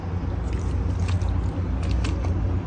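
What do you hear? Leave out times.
Raw chicken pieces handled by hand and laid into a rice cooker pot: soft wet squishing.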